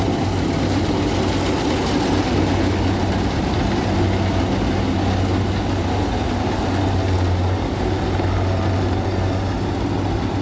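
Kubota crawler rice combine harvester running steadily as it cuts and threshes rice, a continuous engine hum with a low drone under dense machinery noise.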